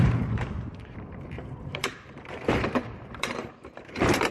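Metal clanks and rattles from the rear roll-up door of a U-Haul 10-foot box truck as it is shut and its latch worked. There are a few separate knocks, then a quick cluster of clatters near the end.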